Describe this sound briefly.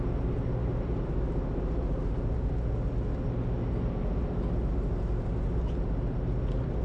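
Steady low drone of a fishing boat's engine running at a constant speed, with a few faint clicks.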